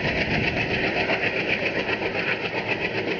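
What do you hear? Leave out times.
Diesel passenger train running, hauled by an ALCO diesel locomotive: engine noise mixed with the wheels running on the rails, steady and unchanging throughout.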